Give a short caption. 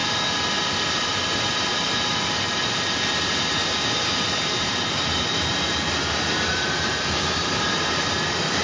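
Avro Vulcan's Rolls-Royce Olympus turbojets running at high power during ground runs: a loud, steady jet rush with high whining tones over it. The tones shift abruptly a few times.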